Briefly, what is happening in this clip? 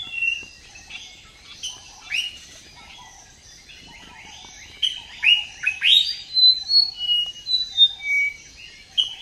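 Songbirds chirping and singing in a run of short, quick calls.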